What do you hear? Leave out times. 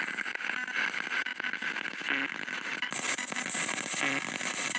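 Spirit box sweeping rapidly through radio frequencies: a continuous harsh static, finely chopped as it jumps from station to station.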